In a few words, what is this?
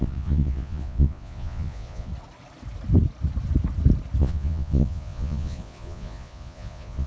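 wood knocks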